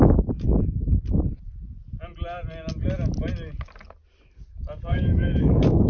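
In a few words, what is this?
voices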